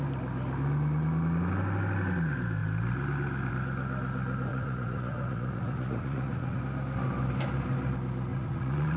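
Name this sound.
car engine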